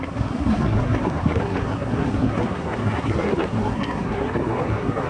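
Motor tricycle (keke) on the move: its small engine runs steadily under continual road noise, with frequent short rattles from the vehicle.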